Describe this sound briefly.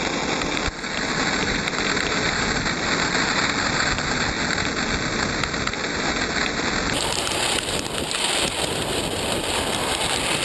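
Steel ball-bearing wheels of a wooden gravity cart rolling fast on asphalt, heard from on board: a loud, continuous gritty rumble and rattle.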